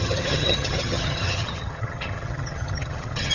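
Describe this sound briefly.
Construction-site ambience of metalwork: frequent metallic clinks, clatters and ratcheting over a steady low rumble.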